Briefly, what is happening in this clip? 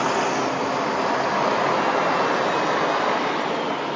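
Diesel engine of an old Volvo B10M single-deck bus running as it drives past.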